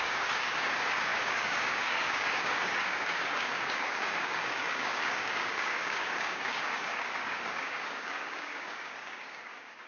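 Audience applauding steadily after a lecture, fading out over the last couple of seconds.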